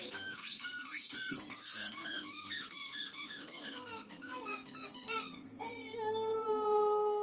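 Dog howling in a rapid string of short, high-pitched, rising-and-falling cries, about three a second, growing fainter. About five and a half seconds in, a single long steady note takes over.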